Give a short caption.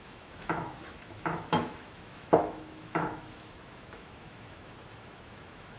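Mushrooms and vegetables sautéing in a pan with a steady faint sizzle, while a stirring utensil scrapes and knocks against the pan.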